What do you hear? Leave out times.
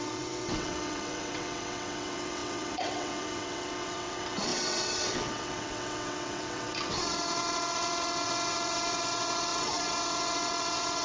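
A Wysong THS-100-72 100-ton CNC hydraulic press brake running: its hydraulic pump gives a steady hum and whine.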